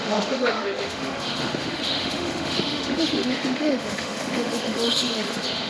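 Indistinct voices of people talking in a cobbled square, with footsteps on the cobblestones.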